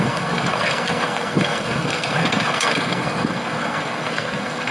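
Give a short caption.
JCB Fastrac 8250 tractor's diesel engine running steadily under load as it pulls a six-furrow mounted plough.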